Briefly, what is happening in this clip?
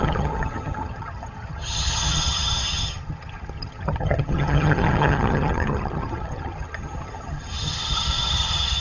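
A scuba diver breathing through a regulator, heard underwater.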